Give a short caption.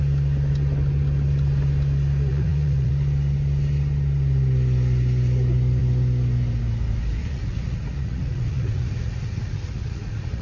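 Car engine and drivetrain droning steadily inside the cabin while driving on a slushy road.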